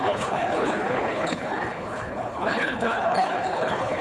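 Players' voices carrying through a large gymnasium, with a few sharp thuds of rubber dodgeballs bouncing on the hardwood floor.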